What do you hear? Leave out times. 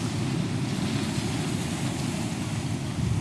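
Sea waves breaking and washing over a rocky shore in a strong wind, with wind buffeting the microphone as a steady low rumble.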